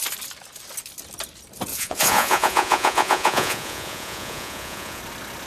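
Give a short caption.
A few clicks and knocks.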